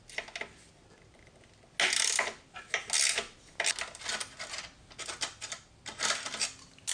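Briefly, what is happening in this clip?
Ratchet wrench clicking and metal tools and parts clinking in short, irregular runs as the bolts holding a motorcycle's stock exhaust silencer are undone.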